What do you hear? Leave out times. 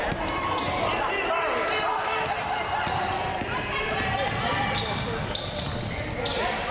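Basketball game sounds in a gym: a ball dribbling and bouncing on the hardwood court under steady voices of players, coaches and spectators.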